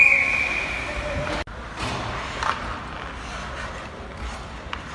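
A referee's whistle, one steady high blast lasting about a second and a half that cuts off abruptly, followed by a few faint knocks of sticks or puck.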